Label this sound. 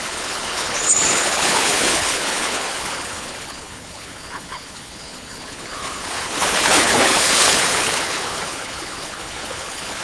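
ocean waves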